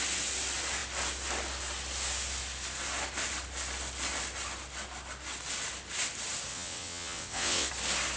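A cloth rag rubbed over a spoked motorcycle wheel rim in repeated, irregular wiping strokes, cleaning the rim so stick-on balance weights will hold.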